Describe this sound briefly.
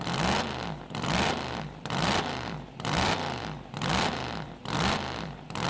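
Supercharged V8 drag-car engine running just after a fresh start.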